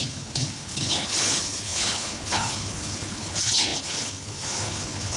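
Wire-mesh skimmer scraping and clinking against a steel wok while blanched instant noodles are scooped out of the hot water, with water sloshing and running off the mesh in hissing waves.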